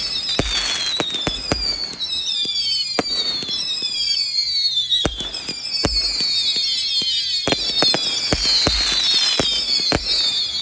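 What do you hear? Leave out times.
Fireworks display: a rapid, irregular run of sharp bangs from aerial shells bursting.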